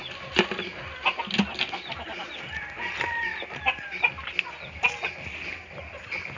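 Native chickens clucking and calling, with a few short drawn-out notes in the middle. Two sharp knocks about a half and one and a half seconds in.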